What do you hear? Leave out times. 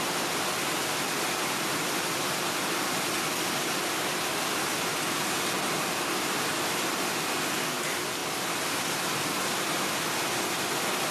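Steady rushing background noise of a factory workroom, even and unbroken, with a faint low hum under it.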